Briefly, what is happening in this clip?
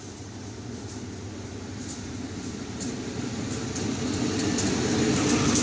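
Diesel-hauled passenger train (Thai locomotive GEA 4545) drawing into a station.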